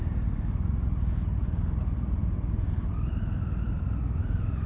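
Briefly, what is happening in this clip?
Many motorcycle engines running together as a pack of bikes moves off slowly, a dense steady low rumble.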